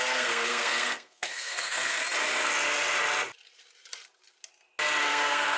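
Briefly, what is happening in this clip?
Handheld immersion blender running in a tall plastic beaker, puréeing spinach and chopped nuts into pesto. The motor runs in bursts.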